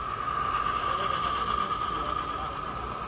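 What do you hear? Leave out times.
Model train running on a layout with a steady high whine, over a background murmur of people talking.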